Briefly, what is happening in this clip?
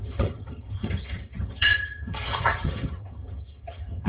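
Glass jars knocking and clinking on a wooden shelf as one is taken down and handled.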